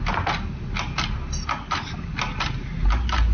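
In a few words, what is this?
baby feeding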